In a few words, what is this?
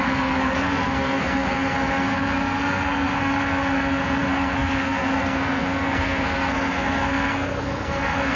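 excavator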